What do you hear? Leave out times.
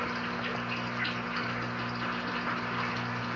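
Steady low hum with a faint hiss above it.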